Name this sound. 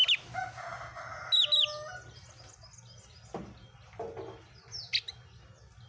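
songbird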